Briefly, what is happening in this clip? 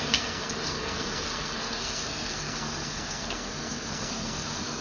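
Butter melting and sizzling in a stainless steel frying pan, moved around with a metal utensil.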